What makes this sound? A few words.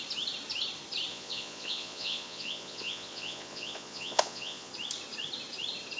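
animal call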